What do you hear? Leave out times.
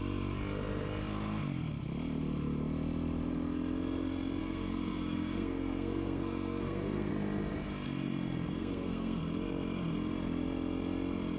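Beta 390 RR-S dirt bike's four-stroke single-cylinder engine running under riding load, its pitch climbing with the throttle and falling off.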